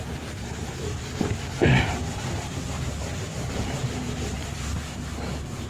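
Hand-held eraser rubbing over a whiteboard, wiping off marker writing. A single short thump about one and a half seconds in.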